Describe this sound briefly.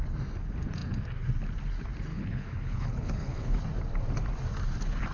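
Mountain bike descending a loose gravel and dirt trail at about 30 km/h: wind rumbling on the camera microphone, tyres rolling over gravel, and scattered clicks and rattles from stones and the bike.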